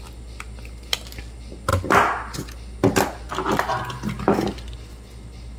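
Flush cutters snipping 18-gauge copper wire: a few sharp clicks, the loudest about one and a half seconds in, with a couple more about a second later, then small clicks from handling the cutters and wire.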